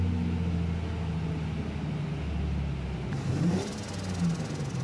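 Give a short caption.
Toyota 2JZ-GTE straight-six with a large single turbo, running on a chassis dyno with its note slowly falling as the rollers wind down toward idle.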